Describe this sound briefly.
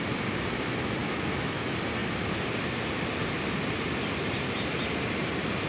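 Water rushing steadily through the open spillway gates of the Khandong dam, a flood release of the Kopili river.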